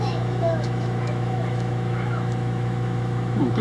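A steady low hum with a row of even overtones, unchanging throughout; a voice begins near the end.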